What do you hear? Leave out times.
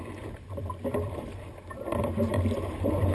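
Sea water splashing and slapping against the hull of a sea kayak moving through choppy water, in an irregular wash of small splashes.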